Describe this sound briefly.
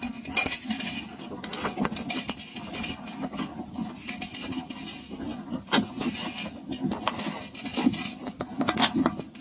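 A metal knife blade scraping and cutting into a dry chunk of packed sand, the grains crunching and crumbling away in a dense, irregular run of gritty scrapes and crackles.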